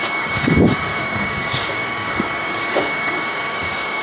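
Soft handling sounds of small items being put away on a wooden shelf: a dull knock about a second in and a few light taps, over a faint steady high-pitched whine.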